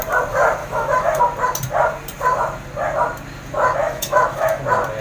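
A dog barking in quick, repeated yaps, about three a second.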